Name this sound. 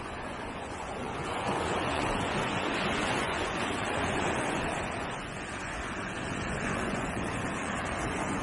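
ocean waves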